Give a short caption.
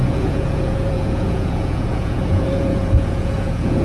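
Steady rumble of a harbour ferry under way, with its engines running and its wake churning. A few short, low thumps come at uneven intervals through it.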